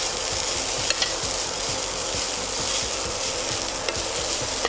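Wooden spatula stirring and scraping grated coconut and curry leaves frying in a nonstick pan, with a steady sizzle underneath. There are a couple of light taps of the spatula, about a second in and again near the end. The coconut is being fried on medium flame toward light brown.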